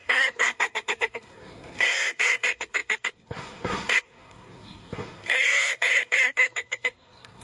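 American-style duck call blown in three runs of quacks. Each run opens with a longer note, then breaks into quicker, shorter quacks.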